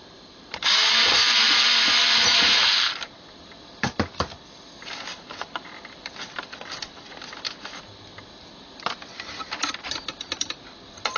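Electric screwdriver running for about two seconds, starting a little over half a second in, as it drives out a screw; then scattered small clicks and taps of the screw and metal parts being handled.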